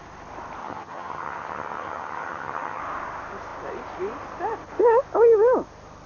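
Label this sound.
laughter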